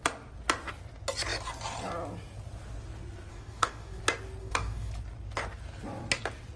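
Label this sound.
spoon in pot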